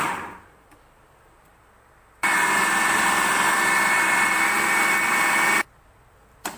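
Electric food processor motor grinding a thick mix of cooked beef, chana dal and egg. It gives a brief pulse at the start that winds down in pitch. About two and a half seconds in it runs steadily for about three and a half seconds with a high whine, then cuts off suddenly, followed by a single click near the end.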